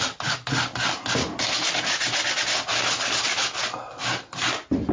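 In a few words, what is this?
sandpaper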